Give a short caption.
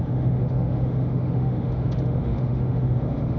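Steady road and engine noise inside a moving car cruising on a smooth highway.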